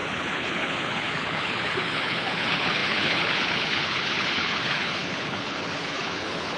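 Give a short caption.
Iguazú Falls cascades rushing.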